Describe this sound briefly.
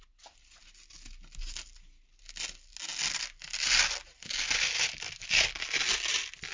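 Hook-and-loop (Velcro) strips being peeled apart by hand.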